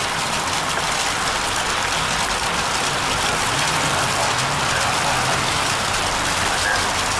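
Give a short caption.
Rainwater gushing from a downspout and splashing onto wet ground, a steady hissing splatter.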